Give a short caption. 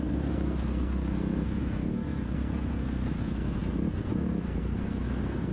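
Dirt bike engine running hard in an off-road race, revs rising and falling repeatedly as the rider works the throttle and gears.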